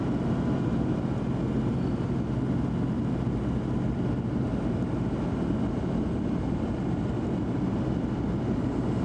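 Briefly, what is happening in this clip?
A car's engine and its tyres rolling on a snow-covered road, heard from inside the cabin as a steady low hum and road noise that holds even throughout.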